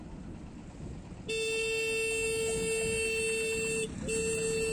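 Road and wind noise from a moving motor scooter, then about one and a half seconds in a loud, steady, single-pitched vehicle horn comes in and is held for over two seconds, breaks off briefly, and sounds again near the end.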